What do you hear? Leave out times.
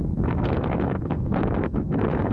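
Wind buffeting the camera's microphone.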